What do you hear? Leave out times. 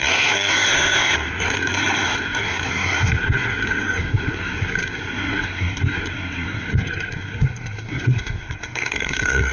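Dirt bike engine running while being ridden, its revs rising and falling with the throttle.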